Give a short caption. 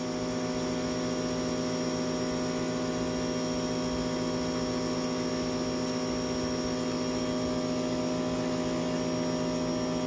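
Sun Joe SPX3000 electric pressure washer running with a steady hum as it drives water through a sewer jetter hose to clear a clogged kitchen drain line.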